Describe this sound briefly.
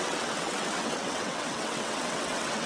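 Steady rush of water from a small waterfall pouring into a shallow river.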